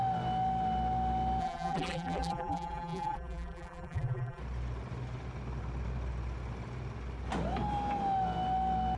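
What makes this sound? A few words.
toy truck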